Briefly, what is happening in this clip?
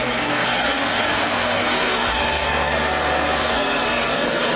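Handheld electric hot-air dryer blowing steadily over a freshly varnished decoupage shell pendant to dry the varnish coat.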